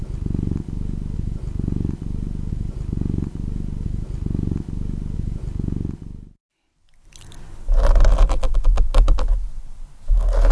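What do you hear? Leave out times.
A brief wavering tone.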